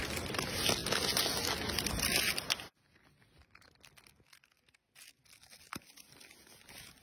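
Plastic snack-cake wrapper crinkling and tearing as a macaque grabs and pulls at it, for about three seconds, then cuts off suddenly to faint quiet with a few light ticks.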